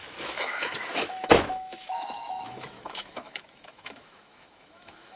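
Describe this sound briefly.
Scattered clicks and rustling with sharp knocks.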